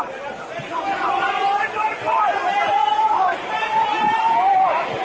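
Voices shouting and calling across a rugby league field, with several long held yells through the middle as play runs toward the try line. The calls grow louder near the end.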